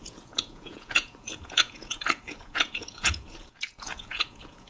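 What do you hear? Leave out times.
Biting and chewing fried fish cake (eomuk twigim), with many short, crisp crackles from the fried batter between softer chewing sounds.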